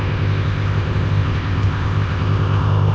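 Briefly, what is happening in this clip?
Polaris 570's single-cylinder engine running at a steady trail pace.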